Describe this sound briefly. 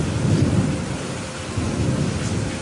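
Steady rain hiss with rolling thunder.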